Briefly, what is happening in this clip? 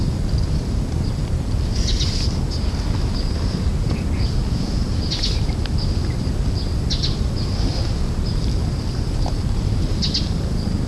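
Night insects chirping in a steady high trill.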